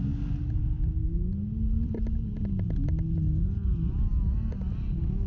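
Dirt bike engine running at low revs, its pitch wavering as the throttle is worked, with a few sharp clicks about two seconds in.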